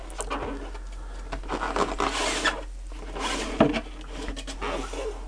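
Cardboard box being opened by hand: the paperboard sleeve sliding and scraping off the inner box, with soft rubbing swells and one light tap about three and a half seconds in.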